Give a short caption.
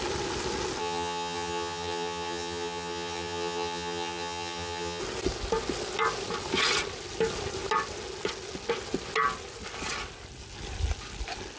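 Diced green beans and vegetables sizzling in oil in a large metal pot.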